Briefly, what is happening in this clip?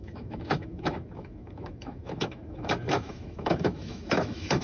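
Plastic liftgate trim panel of a Toyota RAV4 being pressed on by hand.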